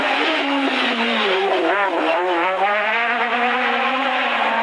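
Four-cylinder rally car engine revving hard at speed. Its pitch drops over the first couple of seconds, wavers quickly for about a second, then climbs steadily again.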